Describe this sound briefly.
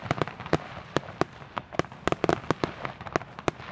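Fireworks display.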